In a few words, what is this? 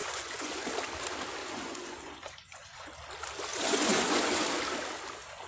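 sea waves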